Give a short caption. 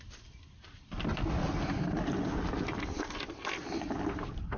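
Kayak launch and paddling sounds: scattered knocks and clicks of gear and the wheeled cart.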